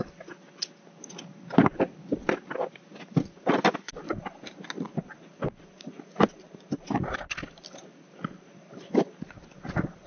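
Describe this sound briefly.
3D-printed plastic fan duct parts being handled and fitted together, with irregular sharp clicks, taps and scrapes as small M3 nuts are pressed into the printed holes with a screwdriver.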